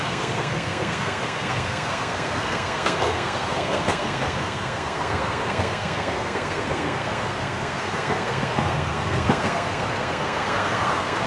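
Miniature park train riding on narrow-gauge track: a steady low rumble of its wheels on the rails, with a couple of sharper clicks about a third of the way in.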